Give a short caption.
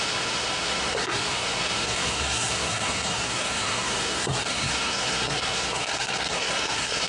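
Carrot slices sizzling in hot oil in a stainless steel frying pan, a steady hiss with scattered clicks and scrapes as a slotted spatula turns them.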